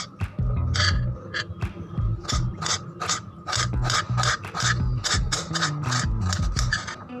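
Kitchen knife slicing a red onion into long strips on a cutting board: a quick, uneven run of sharp chops against the board, about four a second.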